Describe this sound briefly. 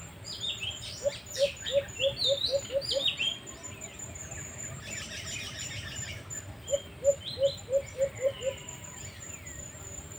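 Birds calling outdoors.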